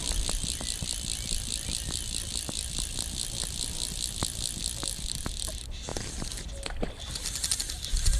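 Fly reel's click-and-pawl ratchet buzzing in a fast, even run of clicks as a hooked fish pulls line off on a light 5-weight rod. The buzz stops about five and a half seconds in and starts again about a second and a half later, as the fish runs again.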